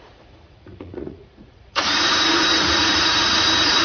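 Cordless drill starts suddenly about two seconds in and runs steadily while its bit is wobbled to widen a hole drilled in an RV's black water holding tank.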